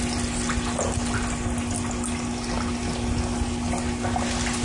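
Chicken wings deep-frying in hot oil in a heavy-bottomed pot: a faint, steady sizzle with small scattered pops, over a steady low hum.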